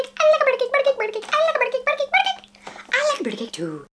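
A high-pitched voice making quick, choppy, wordless sounds, with a steady low hum underneath; the sounds thin out and stop near the end.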